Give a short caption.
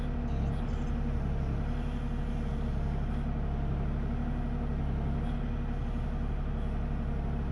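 Kubota KX040 mini excavator's diesel engine running steadily while the boom and bucket work the soil.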